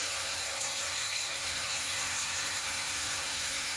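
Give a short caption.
Electric drill running steadily in reverse at constant speed, a steady whine with no change in pitch, turning the copper outer tube of a cell-tower coax cable to unscrew it off the aluminium core.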